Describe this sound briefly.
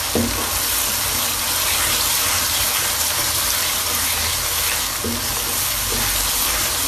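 Onion-tomato masala with ground spices sizzling steadily in hot oil in a non-stick kadhai while a wooden spatula stirs it round, as the masala is being fried (bhuna).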